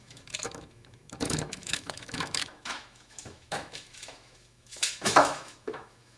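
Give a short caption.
A steady low hum stops early on, giving way to scattered clicks and knocks of a room door being handled and footsteps.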